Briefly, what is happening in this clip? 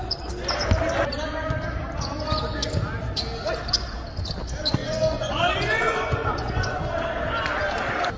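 Basketball game in a gym: a ball bouncing on the court amid sharp knocks, with indistinct voices of players and spectators throughout.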